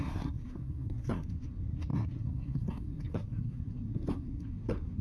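Needle piercing linen stretched taut in an embroidery hoop and the thread being drawn through while satin-stitching: a string of about six faint, sharp clicks, irregularly spaced half a second to a second apart, over a low steady hum.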